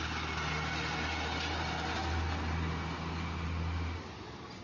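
Engine of a bus running close by: a loud, steady low drone over street traffic noise that drops away about four seconds in as the bus moves off.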